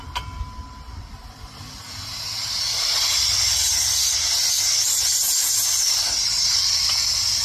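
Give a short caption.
Two light clicks.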